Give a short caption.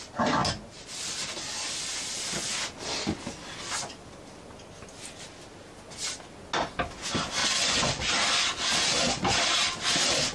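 Hand plane taking short strokes across a wooden board to plane down its marked high spots and flatten it. A few separate strokes come first.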